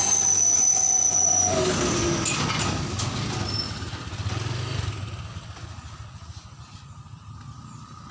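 Isuzu FVM truck passing at close range on a slope, its diesel engine rumbling as its brakes squeal in thin high tones that slide slightly downward. The engine note falls about one and a half seconds in, and the sound fades over the last few seconds.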